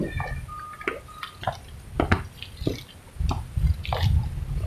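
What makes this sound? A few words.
footsteps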